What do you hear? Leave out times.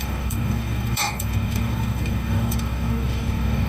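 Tiki Toss ring-toss game's metal ring clinking against metal as it swings on its string.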